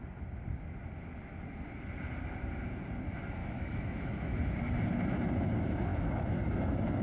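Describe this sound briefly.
The three turbofan engines of a McDonnell Douglas MD-11F freighter at takeoff thrust.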